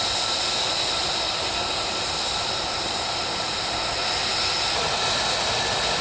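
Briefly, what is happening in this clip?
F-35A's Pratt & Whitney F135 turbofan running at low taxi power: a steady jet rush with a high whine.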